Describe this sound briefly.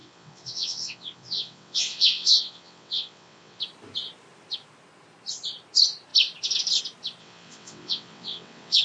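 Eurasian tree sparrows chirping.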